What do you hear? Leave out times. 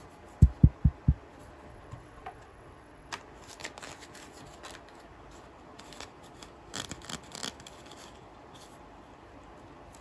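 Small handling sounds from unboxing a toy: scattered sharp clicks, snips and light rustles of plastic parts and packaging.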